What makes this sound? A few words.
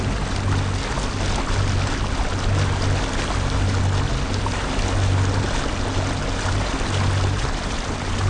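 boat engine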